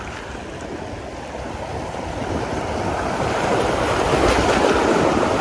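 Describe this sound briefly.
Sea surf washing on a rocky shore, with wind buffeting the microphone.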